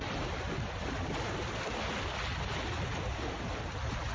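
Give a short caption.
Wind rumbling on the microphone by the sea.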